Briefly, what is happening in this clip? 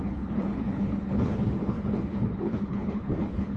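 Inside a London Underground 1996 Tube stock car accelerating at speed: the rumble of wheels on rail with scattered clicks over rail joints, a steady low hum, and a faint high whine from the traction equipment that slowly rises in pitch. The running noise grows a little louder as the train picks up speed.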